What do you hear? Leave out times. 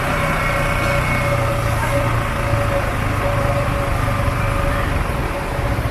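Motorbike ridden through city traffic: its small engine running steadily under the hum of surrounding cars.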